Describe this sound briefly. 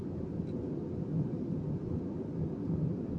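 Steady low drone of an Airbus A320 in flight, heard inside the passenger cabin: engine and airflow noise at an even level, with a faint steady hum above it.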